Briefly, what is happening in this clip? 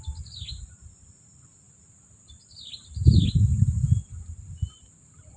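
Riverside ambience.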